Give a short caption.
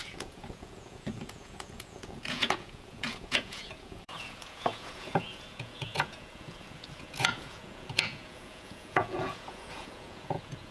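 Kitchen knife cutting and knocking on a wooden cutting board while radishes are trimmed.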